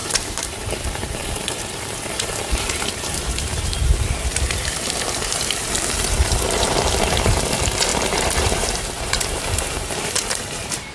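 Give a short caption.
Food frying in hot oil in a pan.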